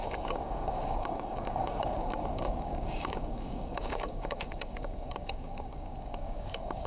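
Eachine E010 micro quadcopter's brushed motors and propellers buzzing in flight, a steady hum that wavers slightly in pitch, with scattered light clicks.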